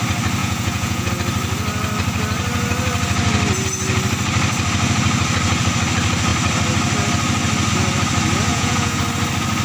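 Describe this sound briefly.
Sawmill saw running steadily and cutting a log into boards, a continuous machine drone with the rasp of the blade in the wood.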